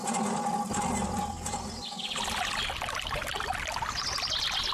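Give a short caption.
Water from a miniature hand pump pouring through a tube into a small plastic tank, with birds chirping.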